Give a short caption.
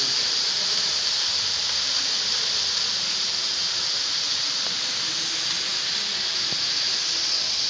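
CO2 fire extinguishers being emptied, the gas escaping in a steady, unbroken high hiss.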